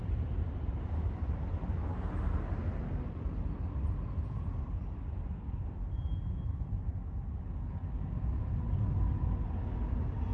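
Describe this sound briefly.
Outdoor ambience of wind buffeting the microphone, with road traffic passing.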